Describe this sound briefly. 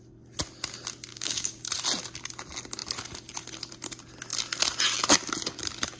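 Wrapper of a hockey card pack being torn open and crinkled by hand.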